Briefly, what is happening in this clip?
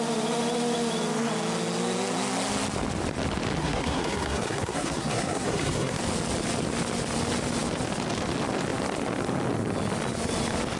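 3DR Solo quadcopter's motors and propellers droning, a steady, slightly wavering hum.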